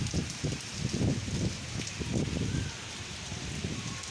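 Heavy rain pouring down on a street: a steady hiss, with uneven low surges running through it.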